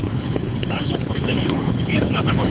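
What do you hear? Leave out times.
Small trials motorcycles running in the background, a steady low engine noise under the talk of an instructor and children.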